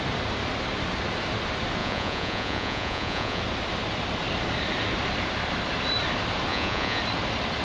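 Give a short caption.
Steady, even rushing noise of belt conveyors running during barge loading, with bulk material moving along the belts and through the telescopic loading chute.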